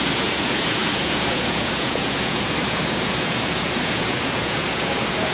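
Steady, even rushing noise, like running water or air, with a single faint click about two seconds in.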